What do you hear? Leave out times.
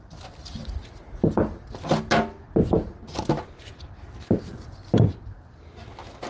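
Parts being unpacked and handled: a series of sharp clacks and knocks as steel parking brake shoes are set down one by one on a plywood workbench and against each other, with rustling of a cardboard box.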